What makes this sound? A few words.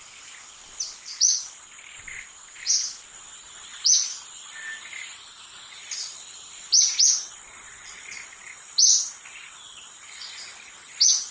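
bird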